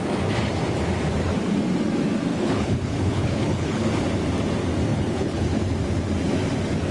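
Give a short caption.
Steady rush of airflow inside a sailplane's closed cockpit while it is on aerotow, as wind streams over the canopy.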